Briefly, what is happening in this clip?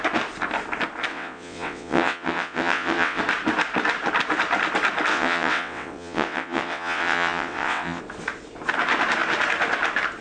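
Coated Chex rice cereal rattling and swishing inside a plastic bowl being shaken hard, in several long bouts with short pauses between them. This is the last tossing of the puppy chow to coat it in powdered sugar.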